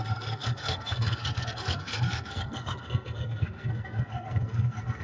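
Rubbing and scraping of fishing gear being handled in a small boat, a continuous scratchy rustle with small knocks, over a low steady hum.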